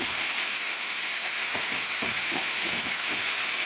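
Freshly washed moringa (drumstick) leaves sizzling in hot oil in a metal pan, a steady hiss as the water on them meets the oil. Under it, a spatula stirs the leaves with repeated soft scraping strokes, about three a second.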